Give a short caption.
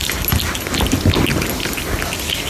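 A cat crunching dry kibble as she eats from a bowl.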